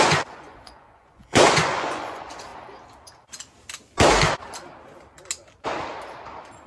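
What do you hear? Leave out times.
Gunshots on a shooting range, among them an M1 Garand firing .30-06 M2 ball rounds.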